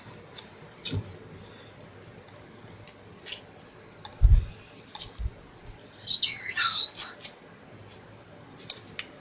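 Thin rice paper being torn by hand in small pieces: soft, scattered rustles and crackles, with a cluster of tearing sounds a little after halfway and a low bump about halfway through.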